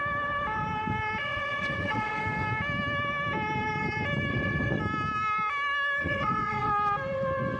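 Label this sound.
siren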